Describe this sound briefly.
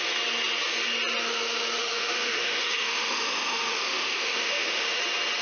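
Countertop blender running at a steady pitch, its blades pulverizing dry rolled oats and baking powder into a fine flour.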